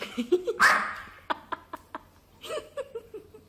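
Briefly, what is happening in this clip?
Small long-haired dog growling low.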